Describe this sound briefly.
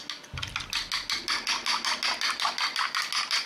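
Chopsticks beating eggs in a stainless steel bowl.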